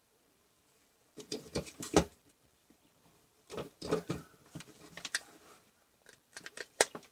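Clicking, tapping and rustling of the opened Dremel 3000's motor assembly and plastic housing half being handled, in three short bursts with sharp clicks near the end of the first and last.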